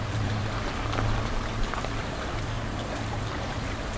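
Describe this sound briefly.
Water running over the side of a limestone canyon wall and spilling down: a steady, even splashing.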